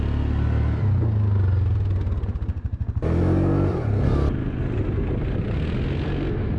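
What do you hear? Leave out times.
Yamaha Grizzly 700 ATV's single-cylinder engine running under way, its pitch rising and falling again and again as the throttle is opened and eased off.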